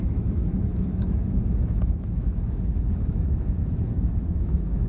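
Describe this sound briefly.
Airbus A320 rolling out on the runway after touchdown, heard inside the cabin: a loud, steady low rumble.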